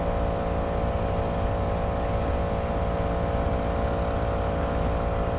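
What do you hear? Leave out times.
Tractor and its mounted boom sprayer at work.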